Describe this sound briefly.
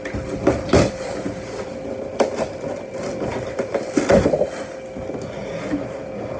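Cardboard shipping box being torn open by hand: packing tape ripping and cardboard flaps being pulled and rustled, with several sharp rips and knocks at irregular moments.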